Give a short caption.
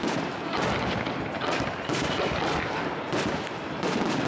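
Fireworks display: aerial shells bursting in quick succession, a dense run of sharp bangs and crackle that never lets up.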